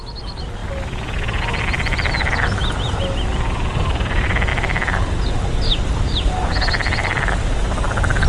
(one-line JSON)
{"title": "Linum, Fehrbellin, Allemagne - Frog Chorus", "date": "2022-04-19 12:30:00", "description": "Frog chorus recorded along ponds at Linum, Brandeburg (the \"Stork village\")\nZoom H5 + Audio Technica BP4025", "latitude": "52.77", "longitude": "12.88", "altitude": "33", "timezone": "Europe/Berlin"}